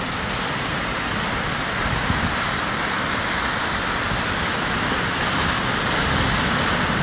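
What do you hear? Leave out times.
Rough sea surf washing and foaming against the rocks at the foot of a cliff: a steady rushing noise that swells slightly now and then.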